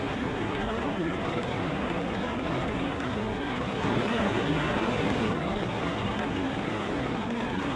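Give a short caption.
Radio-controlled Zivko Edge 540 model aeroplane in flight, heard from on board.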